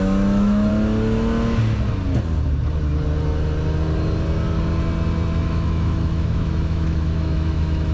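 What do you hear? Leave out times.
BMW Compact M3 rally car's engine pulling hard under acceleration, heard from inside the car.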